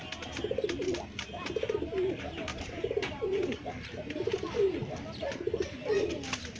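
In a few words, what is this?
pigeon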